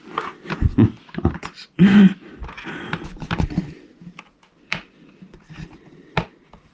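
Hard plastic toy parts clicking and knocking irregularly as an orange plastic drawbar is worked into the hitch of a toy flatbed trailer, with light rustling of handling between the clicks.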